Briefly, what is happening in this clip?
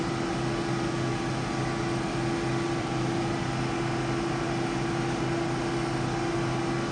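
Steady electrical hum over a constant hiss.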